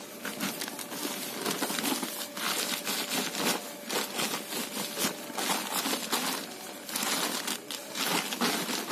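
Plastic sack of bentonite earthing powder crinkling and rustling as it is tipped. The gritty, chip-like powder pours out in an uneven, continuous rattle.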